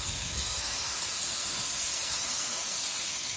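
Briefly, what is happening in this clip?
Spray adhesive hissing out of its nozzle in one long continuous spray onto carpet and PVC board. Its tone shifts slowly as the spray moves.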